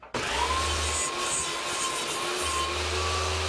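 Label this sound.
table saw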